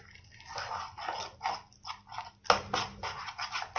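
Whisk beating thin gram-flour batter in a bowl: quick rhythmic wet strokes, about four a second, with one sharper knock against the bowl near the middle.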